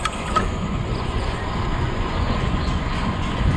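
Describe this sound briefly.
Steady wind rumble on the microphone and road noise from a bicycle riding along a paved road, with a few sharp clicks.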